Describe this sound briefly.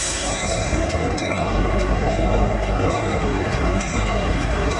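Union Pacific SD70ACE diesel locomotive passing at close range.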